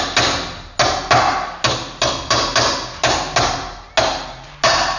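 Small hammer tapping a new seal into a Cadillac 390 front timing cover through a driver held in the seal bore: about a dozen sharp metallic strikes, two or three a second, each ringing briefly.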